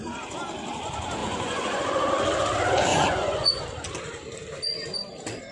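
Distant outdoor voices of people talking and calling, swelling to their loudest about three seconds in and then fading, with a few short high bird chirps.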